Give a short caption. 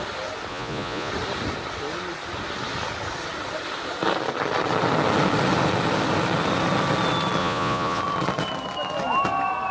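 Pyrotechnic castillo (fireworks tower) burning: a steady loud hiss of spark fountains and wheels.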